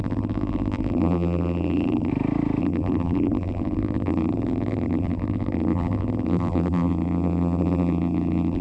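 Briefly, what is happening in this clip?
Yamaha YZ250F dirt bike's single-cylinder four-stroke engine running as it is ridden.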